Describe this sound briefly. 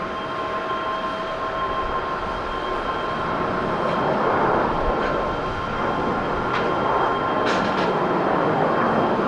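Boeing 737-800 jet engines on its takeoff run: a steady whine of the fans.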